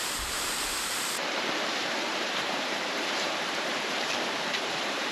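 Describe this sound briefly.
Small desert waterfall and stream rushing over granite boulders: a steady wash of falling water.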